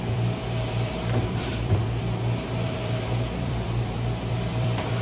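Steady low mechanical hum, with a few faint light clicks over it.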